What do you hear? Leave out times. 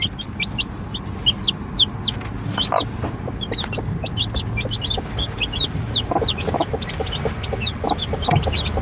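Newly hatched chicks peeping in many quick, high chirps, while the broody mother hen clucks to them, with now and then a sharper tap or rustle in the nesting straw.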